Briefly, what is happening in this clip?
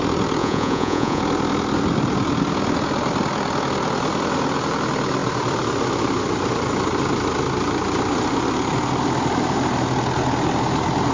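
Mahindra 575 Yuvo tractor's four-cylinder diesel engine running steadily under load while pulling a rotavator through flooded paddy mud, the blades churning the wet soil.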